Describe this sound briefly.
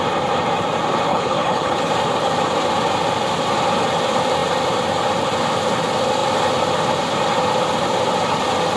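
Claas Lexion 8900 combine harvester working under load while cutting barley.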